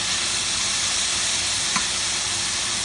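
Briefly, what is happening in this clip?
Chicken cubes and carrots frying in oil in a pan, a steady sizzling hiss.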